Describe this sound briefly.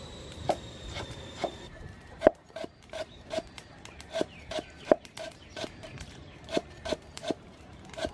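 Cleaver slicing through lemongrass stalks onto a thick round wooden chopping block.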